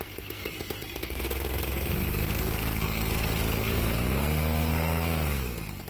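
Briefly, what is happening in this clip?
Vittorazi Moster 185 single-cylinder two-stroke paramotor engine and propeller being warmed up on the ground.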